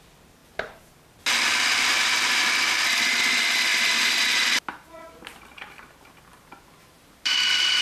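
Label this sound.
food processor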